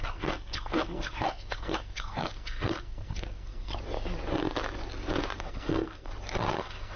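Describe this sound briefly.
Crushed ice being chewed.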